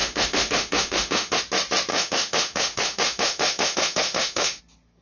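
Gas blowback airsoft pistol (a Staccato replica) fired empty of BBs in a rapid string of about thirty sharp cracks, about seven a second, venting the gas left over after a full magazine. The string stops abruptly near the end.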